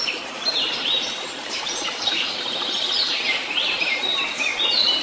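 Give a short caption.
Birds chirping and singing in a busy chorus of quick high notes, with a few short rising whistles, over a steady background hiss. The chorus comes in two long spells.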